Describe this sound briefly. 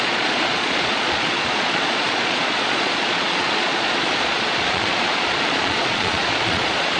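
Waterfall: white water pouring over rock in a steady, loud rush.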